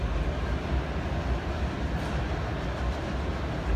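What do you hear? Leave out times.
Steady low rumble of a busy trade-show hall, swelling a few times. A few faint clicks sound through it.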